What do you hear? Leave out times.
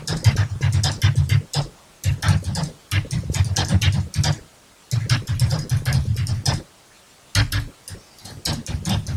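Typing on a computer keyboard.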